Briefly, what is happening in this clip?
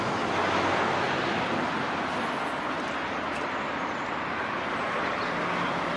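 Steady outdoor background rush with no distinct events.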